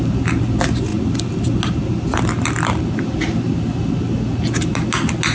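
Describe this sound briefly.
Ping pong ball being batted about by a cat: scattered sharp clicks and knocks as it is struck and bounces.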